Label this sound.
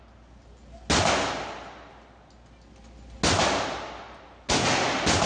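gunshot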